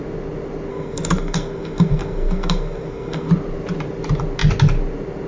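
Computer keyboard keys and mouse buttons clicking, a scattering of light irregular clicks with a cluster about a second in and another near the end, over a faint steady hum.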